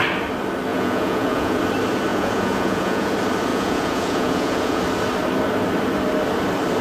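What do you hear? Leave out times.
Steady loud roar of a bronze melting furnace's burner.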